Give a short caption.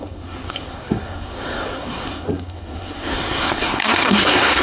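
Light knocks and rustles of a thornback ray being handled on a kayak, with low wind rumble.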